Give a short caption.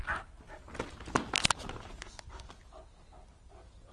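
Young pit bull playing with a toy on a concrete floor.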